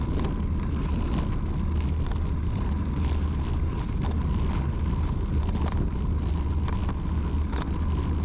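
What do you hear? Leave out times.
Wind buffeting the microphone of a camera mounted on a moving mountain bike, a steady heavy rumble, mixed with the tyres crunching over a gravel path and small rattles from the bike.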